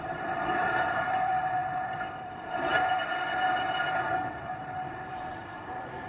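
Metal lathe running with a steady gear whine, the four-jaw chuck spinning, then slowing to a stop about four and a half seconds in.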